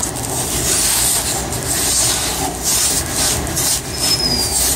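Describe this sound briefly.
Paintbrush bristles rubbing paint onto a wall in short, irregular strokes, a faint scratchy swishing.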